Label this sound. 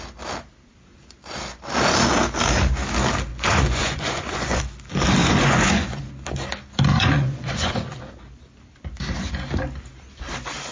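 bread crust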